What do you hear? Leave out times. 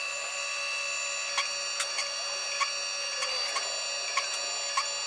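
Pocket NC 5-axis desktop CNC machine milling wood, sped up tenfold: a steady high whine of several tones from the spindle and axis motors.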